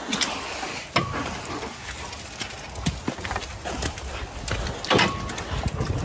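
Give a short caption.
Footsteps on a gravel farm path.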